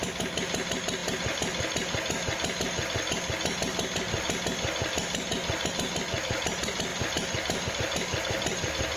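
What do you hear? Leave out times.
A 1945 reverse-rotation Lister D single-cylinder petrol stationary engine running steadily, with a fast, even beat of firing strokes.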